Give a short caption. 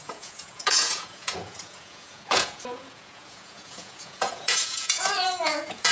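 Knocks, scrapes and clinks of a wooden spatula on a steel plate and a steel mixer jar as roasted green chillies and garlic are pushed into the jar.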